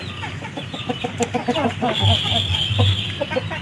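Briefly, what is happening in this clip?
Domestic chickens clucking in short calls throughout.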